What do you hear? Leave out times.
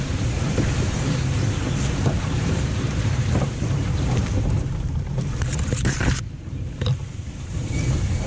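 Canoe hull dragged over grass and through brush: a continuous scraping rumble with branches swishing and crackling against it, picked up by a camera mounted on the canoe itself.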